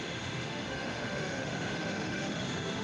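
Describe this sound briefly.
Passenger train coaches rolling past on the adjacent track: a steady noise of steel wheels running on the rails.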